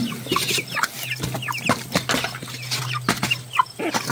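Chickens clucking and chirping in short calls while they scramble for superworms, with scattered sharp taps.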